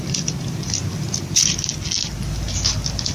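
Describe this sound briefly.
A cat chewing dry kibble.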